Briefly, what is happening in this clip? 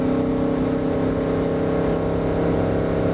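Stock car's V8 engine running hard at steady high revs, heard from inside the cockpit.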